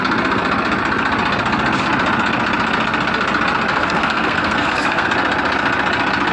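Tractor engine running steadily at idle with a fast, even knocking chug.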